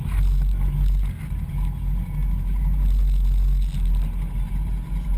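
Wind and motion rumble on an action camera's microphone: a loud, steady low rumble, with a sharp click right at the start.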